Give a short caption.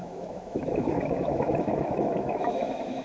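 Scuba diver breathing through a regulator underwater.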